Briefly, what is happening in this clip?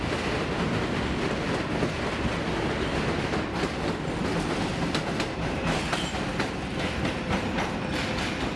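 R142A subway train pulling out of the station.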